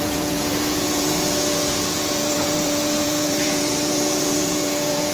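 Vacuum pump (2.2 kW) of a PVC film vacuum membrane press running steadily, a continuous whirring hum with a constant drone. The pump holds the vacuum that draws the PVC film tight over the MDF door panels.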